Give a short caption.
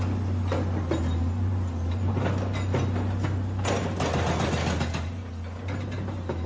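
Excavator demolishing a concrete-and-brick house: the machine's engine hums steadily underneath while concrete slabs and masonry crash and clatter down as rubble. The crashing comes in bouts.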